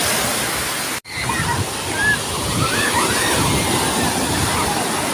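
Surf breaking and washing up a pebble beach, a steady rush of water broken by a brief silent gap about a second in. After the gap, children's high shouts and calls come through over the waves.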